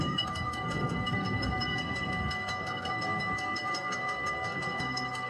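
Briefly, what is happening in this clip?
Dutch level-crossing warning bells start ringing as the crossing activates, a rapid, steady, metallic ringing that keeps on while the barriers come down. It is the signal that a train is approaching.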